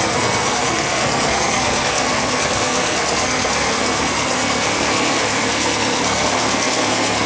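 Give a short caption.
Tractor engine running steadily at idle, with an even low hum and no change in speed.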